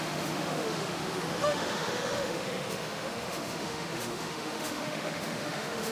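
Daihatsu Feroza 4x4 engine idling steadily, with faint voices in the background.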